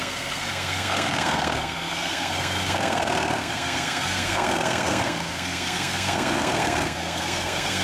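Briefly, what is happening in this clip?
Truck-mounted wood chipper running under load, chewing through logs fed into its toothed feed rollers by the crane.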